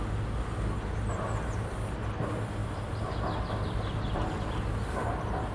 Roncegno TN, Italia - Trasporto tronchi
Zona di stoccaggio tronchi d'albero, carico/scarico e passaggio camion